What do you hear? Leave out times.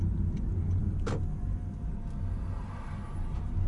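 Steady low road and engine rumble of a car being driven, heard from inside the cabin.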